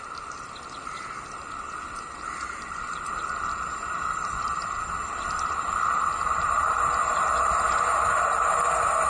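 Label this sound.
electric train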